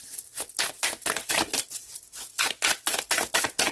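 A deck of tarot cards being shuffled by hand: a quick, uneven run of soft card clicks and slaps as the cards are fed from one hand into the other.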